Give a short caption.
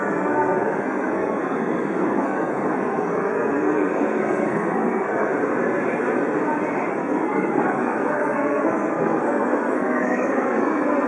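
Street ambience at a busy pedestrian crossing: a steady wash of crowd voices and traffic noise.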